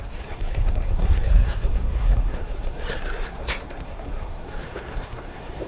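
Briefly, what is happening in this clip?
Wind buffeting the microphone of a chest-mounted camera, with water sloshing at the boat and rustling of clothing and gear.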